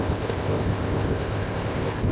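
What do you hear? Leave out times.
Kubota combine harvester cutting and threshing ripe rice, its diesel engine running steadily as a strong low hum under a rushing mechanical noise.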